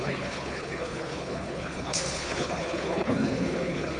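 Chatter of voices in a large indoor hall, with one sharp click about halfway through.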